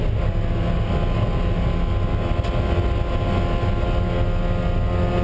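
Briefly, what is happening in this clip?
Spec Miata race car's four-cylinder engine heard from inside the cockpit, accelerating hard down a straight.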